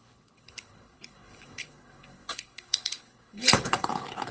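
Small plastic clicks as a Beyblade spinning top is fitted to a string launcher, then near the end a sudden loud rip of the launcher's cord as the top is launched into a plastic Beyblade stadium, where it spins and clatters.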